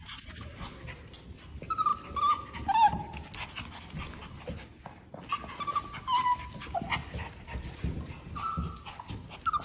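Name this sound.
puppy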